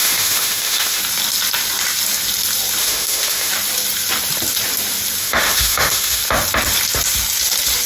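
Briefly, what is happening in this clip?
Food sizzling in a frying pan, with a utensil knocking on the pan now and then.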